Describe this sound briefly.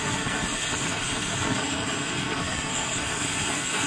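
M1950 one-burner gasoline stove burning with a steady hiss. It is still warming up after priming, with a flickering yellow flame.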